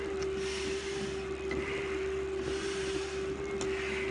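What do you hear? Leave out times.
Heavy breathing through a firefighter's SCBA facepiece during a hard stair climb.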